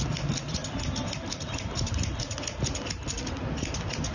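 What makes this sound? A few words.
hair scissors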